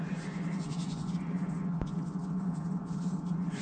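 A salt or pepper shaker being shaken over raw meat in a stainless steel bowl: a faint, quick patter of grains, with a single click about two seconds in, over a steady low hum.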